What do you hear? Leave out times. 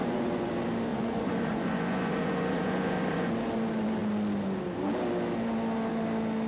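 Ford Fiesta race car's engine heard from on board, running hard at high revs. Its pitch climbs slowly along the straights, with several brief dips and recoveries where it comes off the throttle or changes gear.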